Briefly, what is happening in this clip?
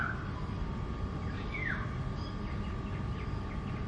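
Birds chirping outside.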